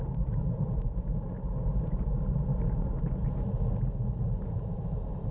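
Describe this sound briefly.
Wind buffeting the microphone of a camera riding on a fast road-bike descent: a steady, heavy low rumble.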